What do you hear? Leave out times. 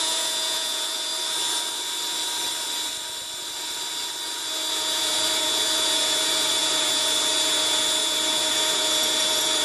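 Milwaukee cordless drill with a quarter-inch bit boring through an outboard motor's skeg.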